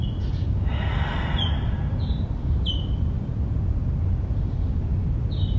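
Slow ujjayi breathing: one soft hiss of breath through a narrowed throat about a second in. Several short, high, falling bird chirps are scattered through it, over a low steady rumble.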